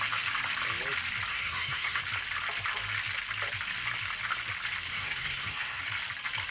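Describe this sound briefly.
Pork belly deep-frying in a wok of hot oil: steady sizzling, thick with small crackling pops.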